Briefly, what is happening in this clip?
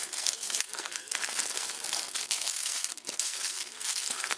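Small plastic candy wrappers (fun-size Skittles, Sour Patch Kids and Airheads packets) crinkling and rustling continuously as handfuls are dumped and packed into a wire basket.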